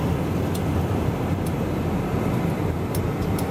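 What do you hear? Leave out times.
Steady low rumble of a jet airliner's engines and the rush of air over the fuselage, heard from inside the passenger cabin while the plane descends towards landing.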